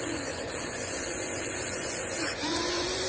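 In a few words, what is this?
RC excavator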